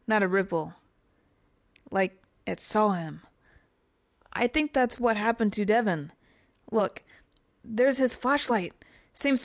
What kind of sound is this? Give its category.
Speech > Solo speech